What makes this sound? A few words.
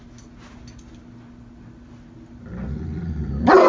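dog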